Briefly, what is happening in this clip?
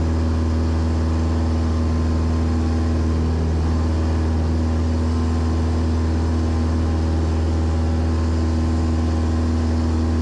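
Light single-engine propeller airplane in flight: the engine and propeller drone steadily at a constant pitch, with a wide rushing hiss over it.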